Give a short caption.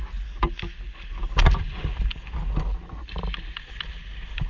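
Ice hockey goalie's skates scraping and sliding on the ice while his pads shuffle, heard up close, under a steady low rumble. Sharp knocks of puck and stick against pads and ice come throughout.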